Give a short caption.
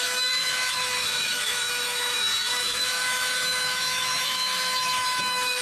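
Rotary-tool spindle on a homemade CNC mill running at high speed and cutting into a wooden board. It gives a steady high whine whose pitch sags a little and recovers as the bit takes load.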